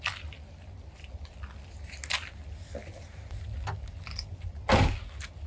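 Footsteps and small crunches on gravel, then a car trunk lid slammed shut about four and a half seconds in, the loudest sound, over a low steady rumble.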